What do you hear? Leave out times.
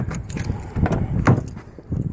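Phone handling noise.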